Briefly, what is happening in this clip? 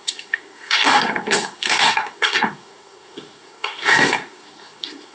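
A series of short knocks and scrapes from hard objects being handled: a quick cluster of them.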